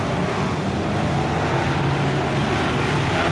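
A pack of BriSCA F1 stock cars racing, their V8 engines together making a steady, loud drone.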